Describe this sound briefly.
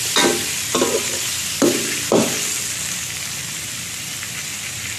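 Greens and meat sizzling in a hot metal wok while a metal spatula scrapes and clanks against the pan as it tosses them.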